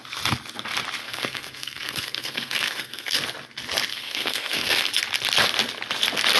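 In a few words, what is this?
packaging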